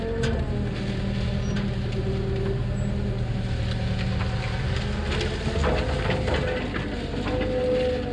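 Mini excavator's diesel engine running with its hydraulics working under load, the pitch shifting as the boom moves, with short knocks and cracks from brush and wood now and then.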